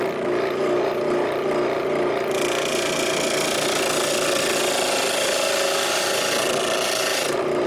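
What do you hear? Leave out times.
Homemade disc sander running with a steady motor hum, and a rasping hiss that comes and goes as a sandal sole's edge is pressed against the spinning sanding disc.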